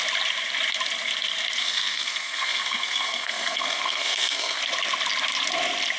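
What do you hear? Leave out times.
Underwater sound through a waterproof compact camera's microphone: a steady watery hiss full of small clicks and crackles.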